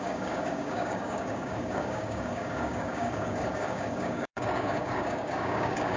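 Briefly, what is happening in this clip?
Non-woven fabric roll cutting machine running steadily, its motors turning the fabric roll and driving the cutting blade.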